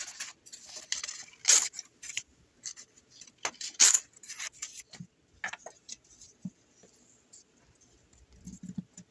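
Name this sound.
paper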